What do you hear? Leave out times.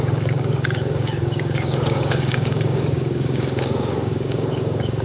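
Hands digging in wet mud.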